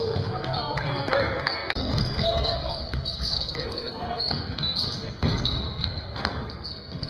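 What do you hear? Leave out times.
Basketball being dribbled and bounced on a hardwood gym floor during a game, with sneakers squeaking and players calling out, all echoing in a large hall.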